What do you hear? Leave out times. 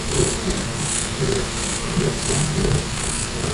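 A nursing mother cat purring steadily and close, in a fast, even pulsing rhythm.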